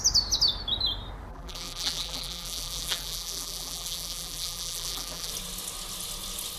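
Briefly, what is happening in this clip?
A tap runs steadily into a bathroom sink.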